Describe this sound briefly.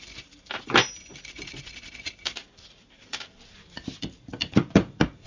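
Gloved hands working loose and lifting off the metal cylinder head of an old piston air compressor.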